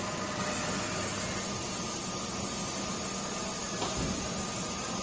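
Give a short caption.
Vertical machining center running with a steady hum.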